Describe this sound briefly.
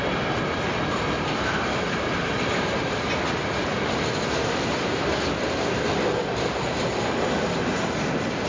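Empty covered hopper cars of a freight train rolling past close by: a loud, steady rumble of steel wheels on rail with repeated clacks as the wheels cross rail joints.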